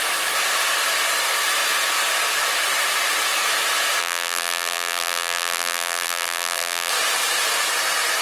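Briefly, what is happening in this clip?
Handheld hair dryer running on its cool setting, a steady rush of air with a faint motor hum, held close to a wig's lace hairline.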